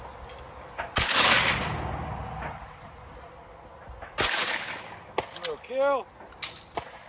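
Two shots from a Krieghoff over-and-under shotgun, about three seconds apart, the first followed by a long rolling echo. A few light clicks and a brief chirping call come after the second shot.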